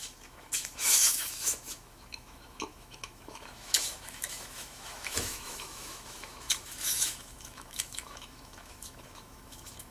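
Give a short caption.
A man slurping a mouthful of Jjajang Buldak stir-fried instant noodles.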